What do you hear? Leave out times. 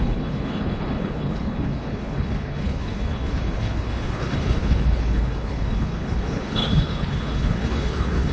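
Rain and wet-road traffic noise on a city street, a steady hiss over a low rumble.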